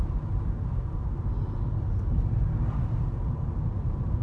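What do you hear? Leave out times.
Car cabin noise while driving.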